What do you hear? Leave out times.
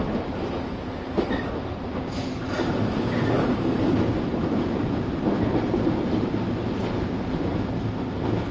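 Onboard running sound of a 115 series electric train's motor car (KuMoHa 115-1005) at a steady speed. A constant traction-motor and gear hum sits over the rumble of the wheels, with rail-joint clicks scattered through it.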